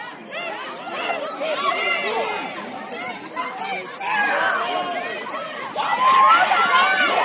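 Many overlapping voices of players and sideline spectators calling out and chattering, with no single voice clear. The shouting gets louder about five and a half seconds in.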